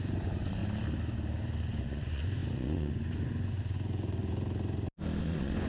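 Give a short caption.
Off-road motorcycle engine running under load, heard close from a camera on the riding bike as it moves over a rough forest and muddy track, its revs rising and falling with the throttle.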